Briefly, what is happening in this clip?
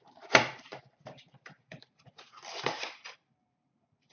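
Cardboard hockey-card blaster box being handled and torn open by hand: irregular short tearing, crinkling and knocking sounds.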